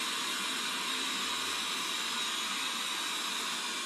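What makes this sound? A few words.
television static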